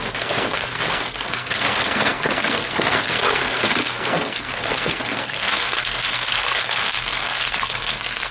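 Plastic packages of soft-plastic fishing lures crinkling and rustling continuously as a hand rummages through a box and grabs a bunch of them.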